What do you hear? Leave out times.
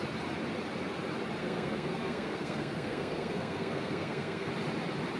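Steady, loud din of running cotton comber machines and other spinning-mill machinery, with a constant hum under the noise.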